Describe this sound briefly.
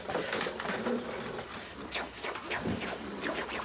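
Scattered knocks, thumps and rustling of people moving about in a small room, with no steady rhythm.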